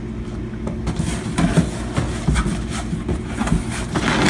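Cardboard box flaps being handled and a styrofoam shipping box shifted inside the carton: scattered rustles, taps and scrapes, with one louder scrape near the end.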